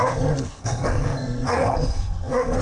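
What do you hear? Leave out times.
Young dogs (a Doberman, a Dogue de Bordeaux and a Central Asian Shepherd) growling in a rough play fight, with low growls coming again and again.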